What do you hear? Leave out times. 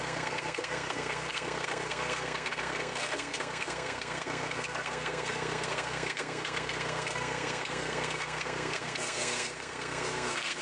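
Forest Master FM6DD direct-drive petrol wood chipper-shredder under load, its single-cylinder engine running steadily while fed branches and leaves are chipped with a continuous irregular crackle and rattle.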